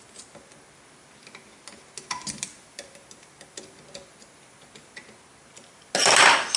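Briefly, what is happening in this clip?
Light clicks and ticks from hands working the small mechanical counter of a vintage measuring wheel, with a small screwdriver on the screw at its side.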